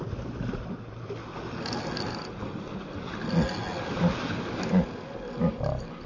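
A large hooked fish thrashing and splashing at the water surface, with a spinning reel's mechanism clicking as the fish fights the line. The clicks and splashes come in short repeated bursts, getting busier from about halfway through.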